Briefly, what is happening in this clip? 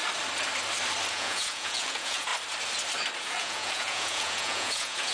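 Automatic ampoule blister packing line running: a steady mechanical din of dense clicking and clattering over a low hum.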